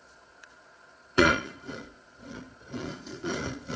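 Heavy enamelled cast-iron casserole lid being set onto its pot: a sharp clank about one and a half seconds in, then a run of smaller knocks and scrapes as the lid is shifted and settled on the rim.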